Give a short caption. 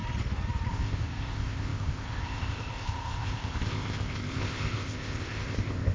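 Single-cylinder dual-sport dirt bike engine running under way on a rough trail, steady throughout.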